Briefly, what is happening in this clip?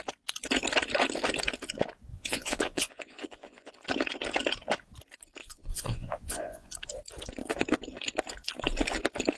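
Close-miked mouth sounds of a person eating saucy noodles and squid from a spicy stew.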